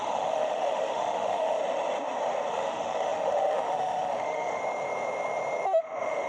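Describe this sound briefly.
SNCF BB 67000 diesel locomotive hauling a TER train past.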